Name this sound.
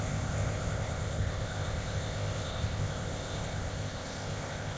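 aircraft tug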